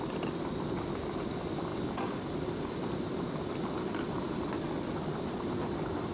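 Steady rushing water noise, with a single short click about two seconds in.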